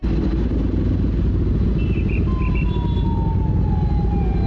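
Kawasaki ZX-10R inline-four engine idling with a steady low rumble. From about halfway in, an ambulance siren wails in the distance, its pitch sliding slowly down.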